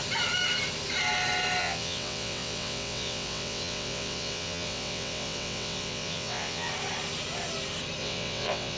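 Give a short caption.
Rooster crowing.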